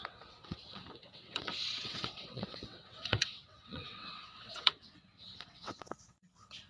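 Handling noise around a wooden-barred bird cage: rustling with scattered sharp clicks and knocks, the loudest knock about four and a half seconds in.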